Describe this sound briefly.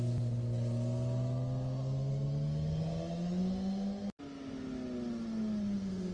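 Motorcycle engines passing through a hairpin bend, their pitch falling into the corner and rising again as they accelerate out. There are three passes cut together, with a brief drop-out at each cut.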